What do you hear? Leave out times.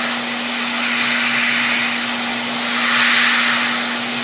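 Hot air rework station blowing.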